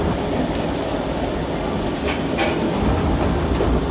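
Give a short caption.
Steady low rumble of a train, with a few faint clicks.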